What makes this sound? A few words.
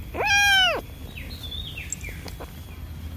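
kitten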